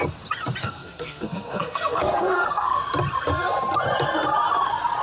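Chickens clucking and calling in short, scattered notes, with a longer drawn-out call in the second half.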